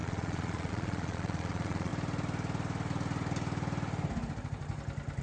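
Briggs & Stratton 15.5 hp single-cylinder overhead-valve lawn tractor engine running steadily just after starting, with a new carburetor needle valve and seat fitted. About four seconds in it drops to a slower speed with more distinct firing pulses. It runs pretty good.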